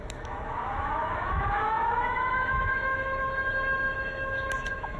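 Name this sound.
siren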